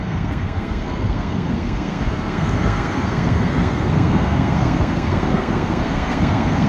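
Ocean surf breaking on a beach, a steady wash of noise, with wind buffeting the microphone as a low rumble; it grows a little louder about two and a half seconds in.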